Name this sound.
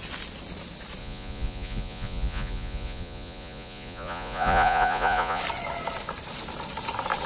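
rooster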